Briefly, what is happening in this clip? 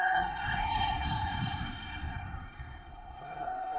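Electric ducted-fan RC model jet whining in flight.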